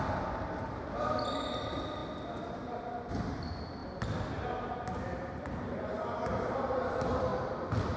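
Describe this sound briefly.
Indoor basketball game: the ball bouncing on the wooden court in repeated sharp knocks, sneakers squeaking in short high squeals, and indistinct voices from players, all echoing in the hall.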